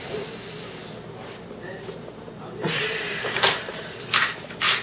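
Kirkland sea salt grinder being twisted by hand, grinding salt. A faint hiss at first, then from about three seconds in, short grinding strokes about twice a second.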